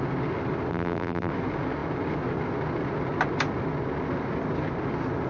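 Steady flight-deck noise of a Boeing 777 on approach: rushing airflow and the hum of its GE90 engines. Two short clicks sound close together about three seconds in.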